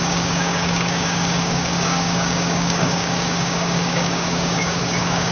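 Steady food-stall kitchen background noise: an even hiss with a constant low hum underneath, unchanging throughout.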